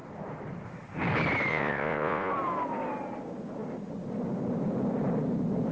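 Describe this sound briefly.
Hawker Hunter jet fighters flying past.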